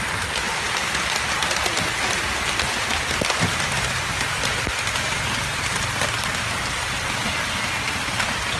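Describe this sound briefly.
Light rain falling steadily, an even hiss of fine drops.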